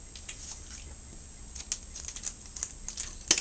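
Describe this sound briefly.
Dog eating dry kibble from a bowl, taking a piece at a time: irregular, scattered crunches and small clicks as each piece is picked up and chewed.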